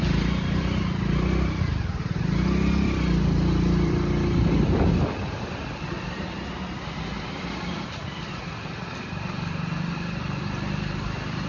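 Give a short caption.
Street traffic: motor vehicles such as motorcycles and cars running and passing.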